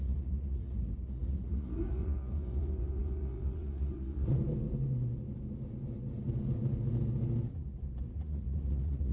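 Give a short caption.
Drag car's engine heard from inside the car, idling with a low steady drone and blipped up briefly a few times.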